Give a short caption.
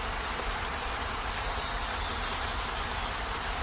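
Steady rain, an even hiss of falling water.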